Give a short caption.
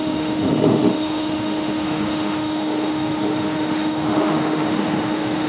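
Small electric pressure washer running with a steady motor hum while spraying water.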